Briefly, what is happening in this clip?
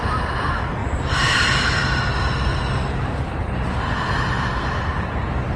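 A woman breathing deeply and audibly through her open mouth in breathwork-style connected breathing: each inhale runs straight into the exhale with no pause.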